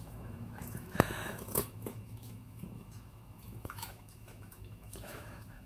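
Dog crunching and chewing a carrot: sharp crunches, the loudest about a second in, another just before two seconds and a pair near four seconds, with quieter chewing between.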